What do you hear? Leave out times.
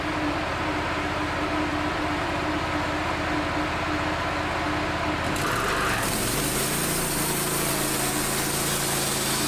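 Wood-Mizer LT15 bandsaw sawmill running.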